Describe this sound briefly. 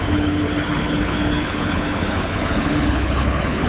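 Freight train wagons rolling past on the rails, wheels clattering and rumbling over the track.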